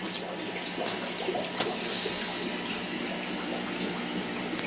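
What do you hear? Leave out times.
Aquarium water circulation in a fish room: a steady trickle of water with a low hum under it and a few faint ticks.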